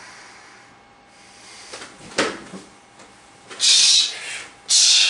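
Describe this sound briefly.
A martial artist performing a kenpo self-defence technique.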